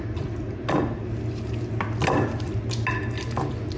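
Raw chicken pieces being laid and pressed by hand into a thick yogurt and spice marinade in a clay dish: a few short wet squelches and slaps about a second apart, the loudest a little past halfway, over a low steady hum.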